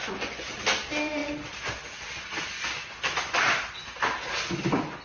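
Packaging being handled and unwrapped by hand: irregular rustling and crinkling with short sharp crackles, the loudest about three and a half seconds in.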